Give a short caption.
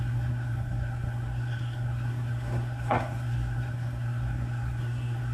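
Steady low machine hum.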